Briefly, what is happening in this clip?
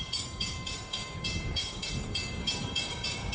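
Grade-crossing signal bell ringing in rapid, even strokes as ALCO-built steam locomotive #40 comes up to the road crossing with its train.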